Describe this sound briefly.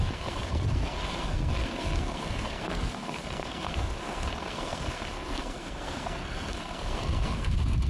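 Wind buffeting a handlebar-mounted action camera's microphone as a mountain bike rolls down a dirt trail, with tyre noise on the dirt and a few short knocks as the bike goes over bumps.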